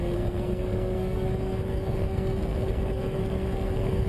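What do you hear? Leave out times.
Weight-shift microlight trike's engine and propeller droning steadily in flight.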